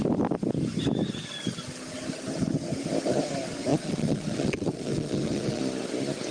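A small engine running with a wavering pitch, coming in about one and a half seconds in, over wind noise on the microphone.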